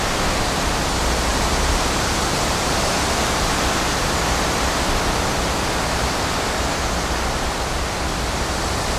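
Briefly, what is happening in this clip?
Steady rushing noise with a low rumble underneath.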